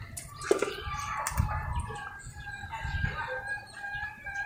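A rooster crowing faintly in the distance, one long drawn-out crow. A light click comes at the start and another about half a second in.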